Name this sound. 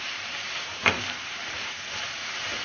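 frying pan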